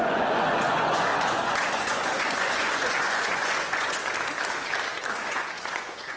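Audience applauding, loudest at the start and dying away toward the end.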